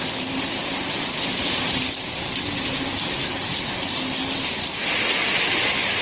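Heavy tropical-storm rain pouring down steadily. About five seconds in, the hiss becomes brighter and a little louder.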